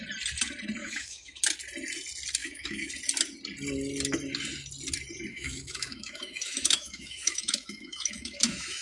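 Water splashing out of a cast-iron hand pump as its lever is worked, with repeated sharp clicks and knocks from the pump handle.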